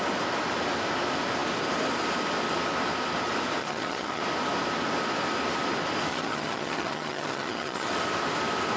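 Freight train cars rolling steadily past: a continuous, even clatter and hiss of steel wheels on the rails, with a faint thin steady tone running through it.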